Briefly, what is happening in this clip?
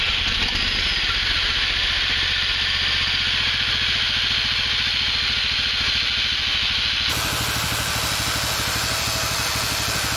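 Honda GX390 single-cylinder four-stroke engine with a belt-driven 3D-printed regenerative supercharger, pull-started: a couple of short tugs on the recoil starter.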